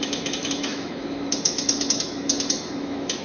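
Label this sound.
push button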